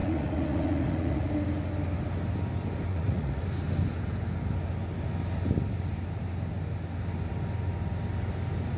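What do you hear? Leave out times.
Freight train autorack cars rolling past over the rails in a steady rumble with a clickety-clack of wheels on rail joints.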